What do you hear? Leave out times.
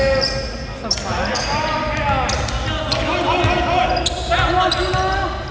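Indistinct voices echoing around a large sports hall during a basketball game, with a basketball bouncing on the wooden court.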